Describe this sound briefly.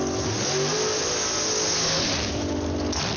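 Chevrolet Beretta drag car launching and making a full-throttle pass down the drag strip.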